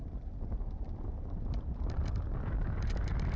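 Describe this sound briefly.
Wind rushing over the microphone and a soapbox cart's wheels rolling on tarmac as it coasts downhill with no engine.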